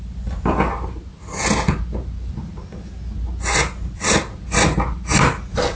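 Scissors snipping through a knit sock: a few scattered faint cuts, then about five quick snips in a row in the second half.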